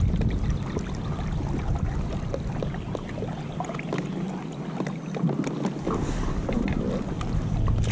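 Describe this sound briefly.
Water lapping and trickling around a kayak while a fish is fought on rod and reel.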